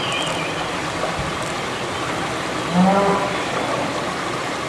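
Outdoor ambience: a steady rushing background noise, with a brief high warbling bird call shortly after the start and a short low call about three seconds in.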